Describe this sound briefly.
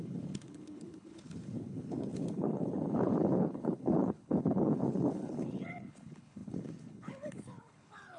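Wind rushing over a handheld phone's microphone in uneven gusts while the filmer moves along on a bike ride.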